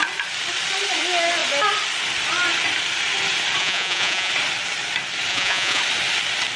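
Frozen mixed vegetables sizzling in a hot frying pan as they are stir-fried with a spatula, with a few light knocks of the spatula against the pan.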